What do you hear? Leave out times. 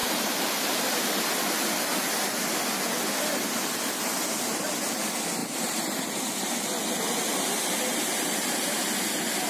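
Large waterfall pouring onto rock and into its plunge pool: a steady, even rush of falling water.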